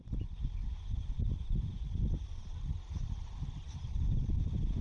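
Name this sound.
wind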